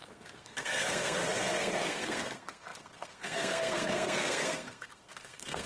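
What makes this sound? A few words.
moose chewing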